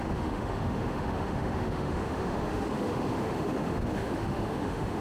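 Ocean surf on a beach: a steady rush of breaking waves.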